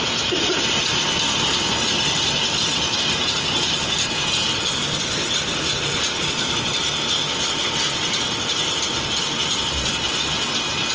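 Chocolate coating machine's wire-mesh conveyor and drive running with a steady mechanical noise. Two brief sharp sounds come about half a second in.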